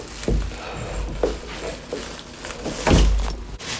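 A door and its knob being handled while a plastic trash bag rustles, with a few knocks and a heavier thump about three seconds in.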